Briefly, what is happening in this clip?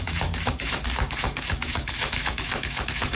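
A deck of tarot cards being shuffled by hand.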